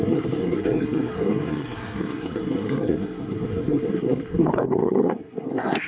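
Wind buffeting the microphone, a steady low rumbling rush, with a few brief knocks near the end.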